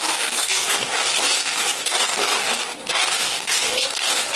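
Cooked crayfish being stirred with a metal ladle in a large pot: shells rattling, crunching and scraping against each other and the pot, with many sharp clicks and a short lull about three seconds in.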